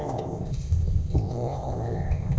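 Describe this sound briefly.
Kitten growling with raw fish held in its mouth, a guarding growl over its food.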